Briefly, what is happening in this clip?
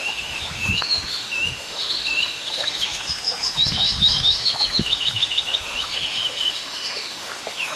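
Small songbirds singing throughout in quick, repeated chirping trills, over scattered low thumps.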